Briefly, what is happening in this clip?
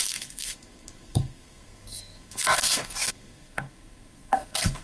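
Irregular handling noises of rustling and tearing, coming as a string of short bursts with quiet gaps between them.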